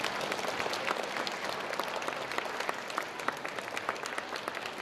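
Audience applauding: many hands clapping together, slowly fading.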